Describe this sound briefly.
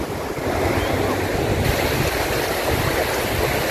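Sea surf washing on a beach, a steady rushing noise, with wind buffeting the microphone.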